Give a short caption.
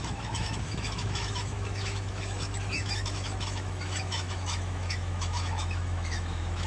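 D60 crawler bulldozer's diesel engine running under load with a steady low drone, with a rapid clatter of short metallic clicks and squeaks from its tracks as it pushes dirt and stone.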